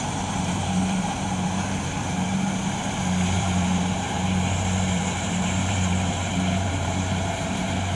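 Kubota combine harvester's diesel engine running steadily while it cuts rice, a constant low drone.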